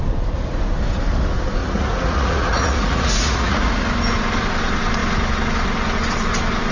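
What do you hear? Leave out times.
A heavy truck's diesel engine idles steadily, heard from inside the cab.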